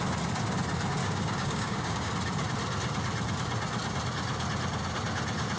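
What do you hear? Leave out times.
Gurdial 651 self-propelled combine harvester running under load while cutting and threshing soybeans: its diesel engine and threshing machinery make a steady mechanical noise.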